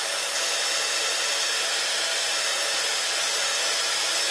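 Embossing heat tool running steadily, blowing hot air to melt embossing powder until it goes shiny.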